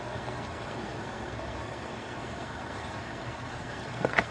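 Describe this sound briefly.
Steady outdoor background hiss during heavy snowfall.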